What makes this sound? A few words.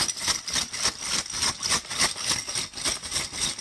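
bottle caps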